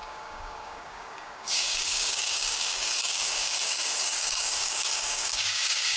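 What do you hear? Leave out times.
Sliced shallots frying in oil in a pan.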